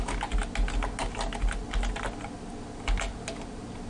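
Typing on a computer keyboard: a quick run of keystrokes that thins out to scattered taps after about a second and a half.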